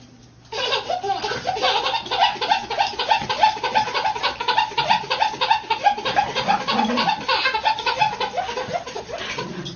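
A baby belly-laughing, a long unbroken run of quick high-pitched bursts that starts about half a second in.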